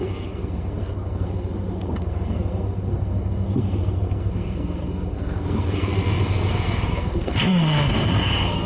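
Steady low hum of a motor, with a rise of hiss a little past the middle and a short, falling grunt about seven and a half seconds in.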